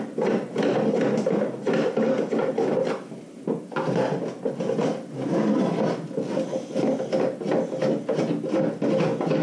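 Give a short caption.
Plastic housing of a Mr. Heater Buddy propane heater being pried and pulled apart by hand and with a screwdriver on a wooden table: a busy run of clicks, knocks and scrapes.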